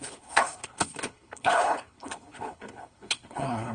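Pokémon trading cards and card boxes handled by hand: a quick series of light clicks and taps with a brief sliding rustle, then a short voiced hum near the end.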